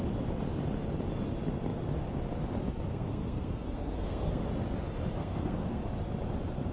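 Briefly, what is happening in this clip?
The 2013 Triumph Tiger 800's three-cylinder engine running under way.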